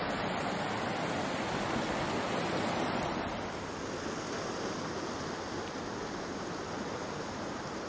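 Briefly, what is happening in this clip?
Steady rush of a shallow, rocky mountain trout stream running over riffles and a small cascade.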